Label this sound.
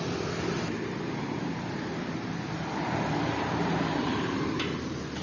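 traffic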